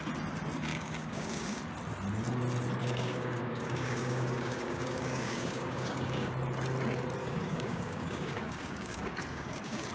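Water spraying from a cardboard toy fire truck's small pump onto a smouldering cardboard house, a steady hiss. A low steady hum comes in about two seconds in and stops about seven and a half seconds in.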